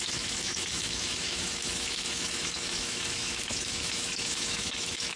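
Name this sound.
sizzling fat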